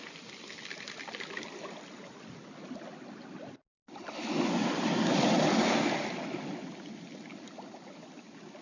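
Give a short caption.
Small ocean waves breaking on a sandy shore and washing back.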